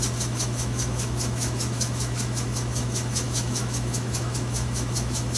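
Salt shaker shaken quickly, a faint rattle of about six shakes a second, over a steady low electrical hum.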